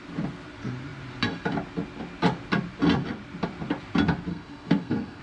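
A dozen or so irregular knocks and clicks from hands working on metal fittings, hoses and hardware in a car.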